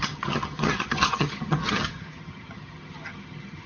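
Clicks and taps of a round plastic back cover being worked loose and lifted off a toy infinity mirror. The clicks run for about two seconds, then give way to faint handling sounds.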